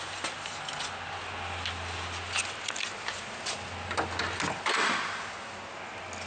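Door hardware clicking as a security screen door and a front door are unlatched and swung open: a few small clicks, then a quick run of clicks with one sharp, loud click about four and a half seconds in.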